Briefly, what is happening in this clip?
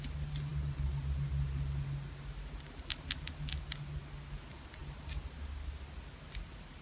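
Metal finger rings clinking and clicking against each other as they are handled. Scattered small clicks.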